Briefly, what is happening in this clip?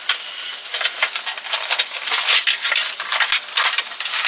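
A boxed stud-welder dent puller being unpacked by hand.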